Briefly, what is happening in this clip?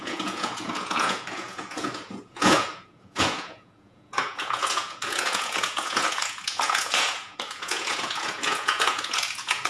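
Handling noise from a PC power supply being readied for fitting: dense crinkling and rustling with sharp knocks and clicks.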